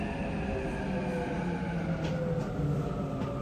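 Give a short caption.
Subway train running through a tunnel, heard from inside the car: a rumble under a motor whine that slowly falls in pitch as the train slows for the next station.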